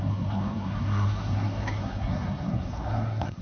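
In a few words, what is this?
engine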